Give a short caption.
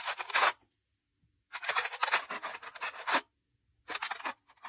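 Thin aluminium foil lid on a container being cut and scratched open, crinkling in short scratchy bursts with silent gaps between them.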